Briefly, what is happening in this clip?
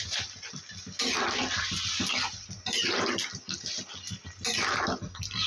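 Water poured into a hot kadhai of fried masala and vegetables to make the gravy.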